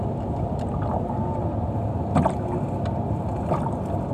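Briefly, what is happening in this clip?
A fishing net being hauled into a small wooden boat, with water splashing off the net over a steady low rumble of background noise.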